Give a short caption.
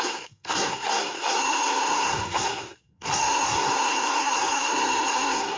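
Homemade mixer driven by a cordless grinder motor, grinding dry corn kernels in a steel pot. The motor is pulsed in a quick series of short bursts, each winding up in pitch.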